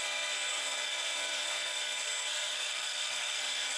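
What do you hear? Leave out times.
Milling machine running a cut on a steel part's flat.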